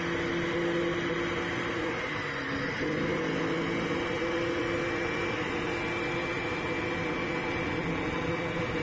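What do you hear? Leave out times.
Electric angle grinder running steadily with an abrasive disc while a steel bolt head is held against the spinning disc to round it off. Its whine wavers slightly in pitch.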